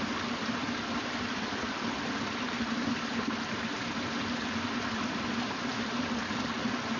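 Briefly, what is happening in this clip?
Mountain valley stream flowing, a steady, even rush of water.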